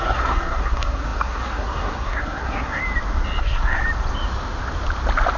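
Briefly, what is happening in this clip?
Riverbank ambience: a steady low rumble and outdoor hiss.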